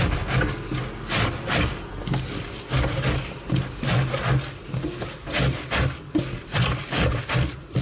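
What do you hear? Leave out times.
Hands squeezing and kneading salted, shredded wild garlic (ramsons) shoots in a stainless steel sink.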